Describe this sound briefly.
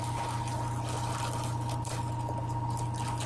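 Plastic bag crinkling and rustling in irregular crackles as it is opened by hand, over a steady electrical hum.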